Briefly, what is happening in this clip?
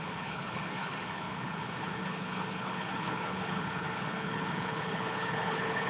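John Deere 7260R tractor's six-cylinder diesel running steadily under load while pulling a seven-furrow on-land plough.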